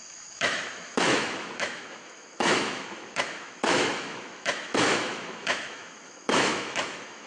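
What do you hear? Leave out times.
A 19-shot 1.2-inch firework cake firing.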